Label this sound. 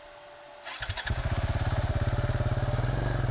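motorcycle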